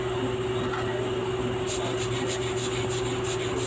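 A cleaning stick scrubbing a tiny watch-movement part held in tweezers: quick scratchy rubbing strokes, about six a second, starting about two seconds in after a couple of light taps.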